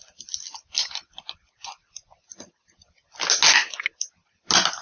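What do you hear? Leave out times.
Scissors snipping and fingers working a fashion doll free of its cardboard-and-plastic packaging: scattered sharp snips and clicks.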